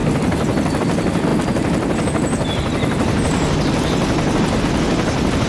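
Steady helicopter rotor chop, the sound that goes with a toy rescue helicopter hovering.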